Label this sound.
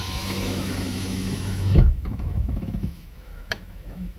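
power window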